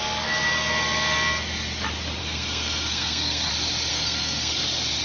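Industrial sliding table saw running, its blade cutting a board guided by a clamped template. A higher whine in the first second and a half then drops away, leaving the steady hum and hiss of the saw.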